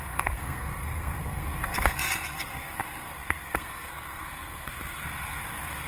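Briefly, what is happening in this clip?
Airflow buffeting the microphone of a camera on a hang glider in tow flight: a steady low rumble with scattered sharp ticks.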